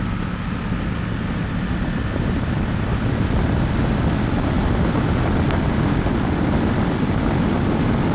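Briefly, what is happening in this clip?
Ducati Monster S4's liquid-cooled V-twin engine running under way, heard through heavy wind rush on a small camera mounted low on the bike. The engine note shifts as the revs change through the bends.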